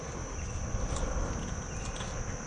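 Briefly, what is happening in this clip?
Insects trilling steadily in one constant high-pitched tone, over a low rumble of handling noise and a few faint knocks.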